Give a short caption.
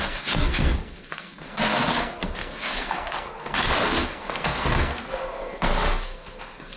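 Lime mortar of quicklime, water and sand being hand-mixed with a trowel and shovel on a board: irregular scraping and slapping strokes through the wet, gritty mix.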